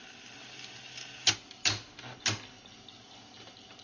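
Three sharp mechanical clicks from the Beocord 6000 cassette deck's transport mechanism as play is tried: one about one and a half seconds in, then two more within the next second. The transport fails to go into play, which turns out to be caused by a mispositioned reel brake.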